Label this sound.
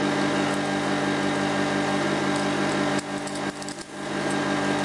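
hum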